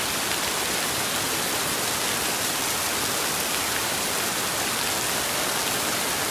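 Heavy rain mixed with hail pouring down onto grass and ground, a steady, even hiss with no let-up.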